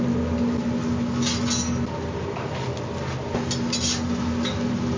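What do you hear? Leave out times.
Restaurant kitchen work: dishes, pots and utensils clinking and knocking over a steady mechanical hum that holds one constant tone.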